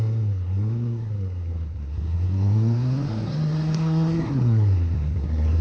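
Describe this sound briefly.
545-cubic-inch big-block Ford V8 of a rock-crawler buggy under load on a steep dirt climb, its revs rising and falling in repeated blips.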